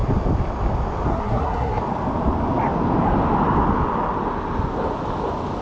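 Wind buffeting the microphone of a camera riding on a moving e-bike, a steady rush with gusty low rumbling, under the road noise of the bike rolling on asphalt.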